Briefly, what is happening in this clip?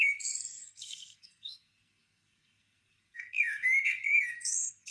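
Male common blackbird singing.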